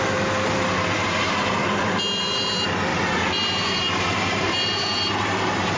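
Leloi WD115 Pro rice combine harvester's engine running steadily as the machine crawls on its tracks through deep mud. Three short high-pitched beeps sound about a second apart in the middle.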